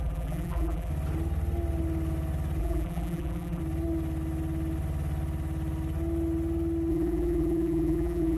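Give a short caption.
Truck-mounted loader crane working: the truck's engine runs steadily to drive the hydraulics.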